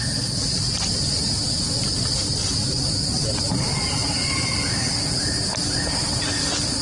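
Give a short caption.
Steady high-pitched insect chorus, with a few brief sharp clicks and snaps scattered through it.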